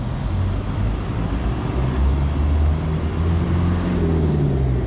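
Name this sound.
road traffic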